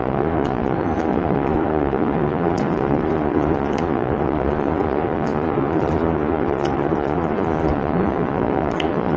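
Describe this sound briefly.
A steady background noise, with faint clicks and soft smacks scattered through it from eating rice by hand off a plate and chewing.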